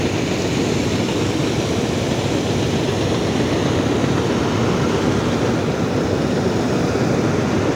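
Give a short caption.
Combine harvester running steadily at work, its engine and unloading auger giving an even mechanical clatter while wheat grain pours from the spout into a trailer.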